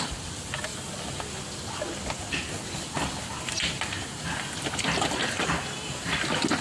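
Light clicks and knocks of plastic engine-oil bottles being handled, with one sharp click about three and a half seconds in and a quicker run of clicks and rustles near the end.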